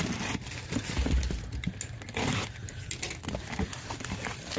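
An orange box cutter slitting the packing tape on a cardboard box, then the cardboard flaps being pulled open. It sounds like a string of sharp clicks, scrapes and crinkles.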